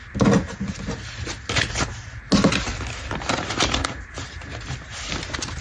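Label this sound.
paper money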